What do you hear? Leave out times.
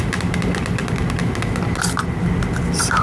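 Plastic packaging crinkling and crackling close to the microphone: a dense run of small crackles with a few louder crunches.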